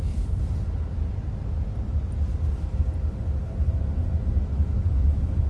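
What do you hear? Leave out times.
Steady low rumble of road noise inside a moving passenger van's cabin.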